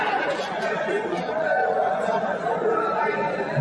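Many voices chattering and talking over one another, with a louder voice coming in near the end.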